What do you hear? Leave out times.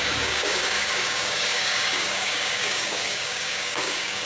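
Chopped raw green mango pieces sizzling as they hit hot spiced oil in a metal kadai.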